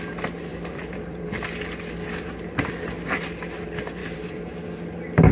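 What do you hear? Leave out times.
Food jars and plastic containers being handled, wiped and set down on a kitchen countertop.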